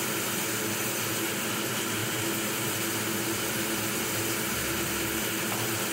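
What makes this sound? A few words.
hot air station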